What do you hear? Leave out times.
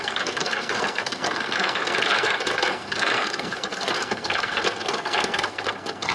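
A steady, fast mechanical rattle that goes on without a break.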